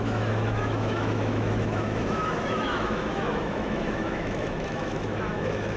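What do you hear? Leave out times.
Busy street noise: a vehicle engine running with a steady low hum, under indistinct voices of a crowd.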